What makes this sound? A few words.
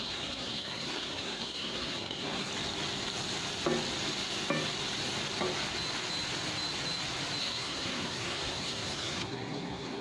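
frying onions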